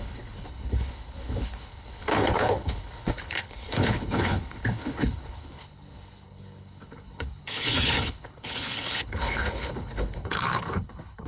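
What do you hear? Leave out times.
Knocks and clunks of cable and parts being handled.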